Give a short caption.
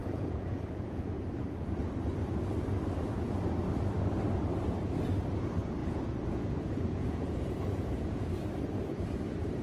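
Freight train boxcars rolling past, a steady rumble of steel wheels on the rails.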